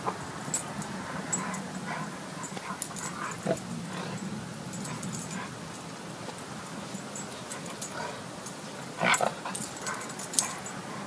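A husky and a six-week-old golden retriever puppy play-wrestling: faint dog whimpers and small yips over light scuffling. A louder, sharper sound comes about eight and a half seconds in, and a short sharp click a second later.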